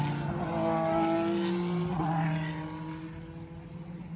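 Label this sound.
race car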